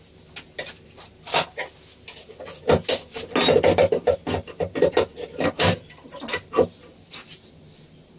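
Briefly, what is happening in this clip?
Metal hand tools clanking and knocking on the cast transmission casing of a Terex 860 backhoe loader as it is taken apart.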